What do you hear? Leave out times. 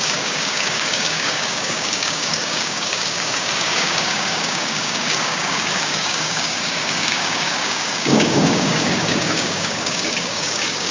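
Steady heavy rain falling and splashing on wet ground and puddles, with runoff spilling off a roof edge that has no gutter.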